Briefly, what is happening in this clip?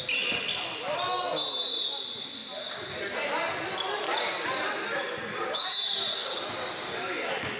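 A basketball dribbled and bouncing on a hardwood gym floor, with players' voices and calls echoing around a large gym.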